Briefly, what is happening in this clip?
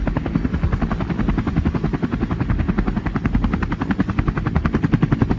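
Wind buffeting the microphone of a camera riding along on a moving e-bike: a loud, steady, low fluttering rumble.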